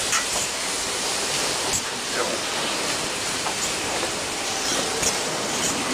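Steak sizzling in a hot pan: a steady frying hiss, with a few light clicks of utensils.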